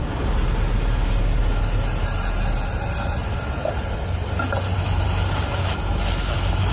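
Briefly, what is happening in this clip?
Garden hose spray nozzle hissing as a jet of water washes over a wooden cutting board.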